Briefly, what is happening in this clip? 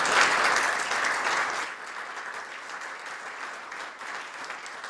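Audience applauding.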